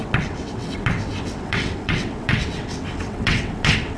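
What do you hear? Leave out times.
Chalk writing on a blackboard.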